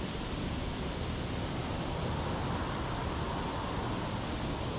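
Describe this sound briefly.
Steady rushing of water spilling over a small dam, an even noise with no breaks.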